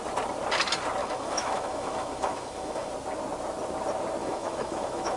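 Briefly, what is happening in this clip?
Open hunting truck driving over rough bush ground.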